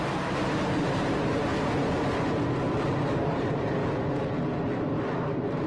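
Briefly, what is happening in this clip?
Avro Vulcan delta-wing bomber's four Rolls-Royce Olympus turbojets roaring loudly as it climbs away after take-off.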